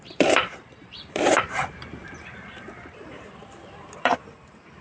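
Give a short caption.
Kitchen knife slicing garlic and red onion on a wooden cutting board.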